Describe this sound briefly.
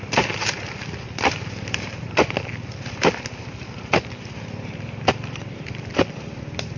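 A long-handled hoe chopping into soil to dig a planting hole.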